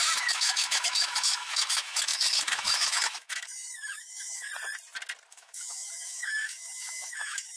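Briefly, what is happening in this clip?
Cordless drill boring into pine with a spade bit, a dense, crackly noise full of rapid clicks as the bit chews through the wood.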